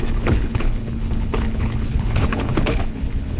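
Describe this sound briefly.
Wind buffeting the microphone on a mountain bike as it rides down a dry, rocky dirt trail, with the tyres crunching and the bike rattling and clattering over rocks and ruts.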